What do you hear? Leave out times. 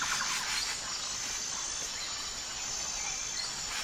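Outdoor nature ambience: birds calling and chirping over a steady, high insect buzz.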